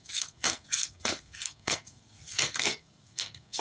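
A tarot card deck being shuffled by hand: about ten short, irregular snaps and clicks of the cards.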